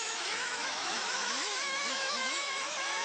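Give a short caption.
Several 1/8-scale RC off-road buggies racing, their small nitro engines revving up and easing off over and over as the cars take the corners and straights, many engine notes overlapping.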